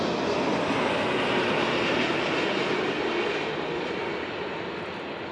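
Twin-engine jet airliner flying low on landing approach, its engines giving a steady rushing noise that slowly fades toward the end.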